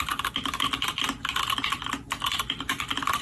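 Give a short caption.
Fast, continuous typing on an Alice-layout split mechanical keyboard with lubed, filmed, retooled Cherry MX Brown switches and SA-profile keycaps in a frosted acrylic case.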